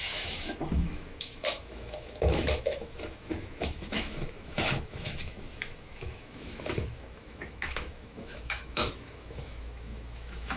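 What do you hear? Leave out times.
Hands handling plastic soap containers and a soap dispenser: scattered clicks, knocks and rubbing.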